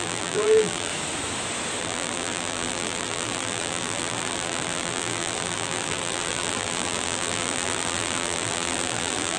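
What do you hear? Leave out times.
Swift, shallow river water rushing over rocks, a steady rush of water noise.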